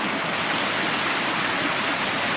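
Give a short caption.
A swollen upland river rushing over rocks, a steady, even rush of water.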